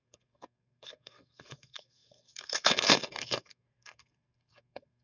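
Trading cards being handled and flipped: scattered light clicks of card stock, and about three seconds in a louder rasp lasting about a second.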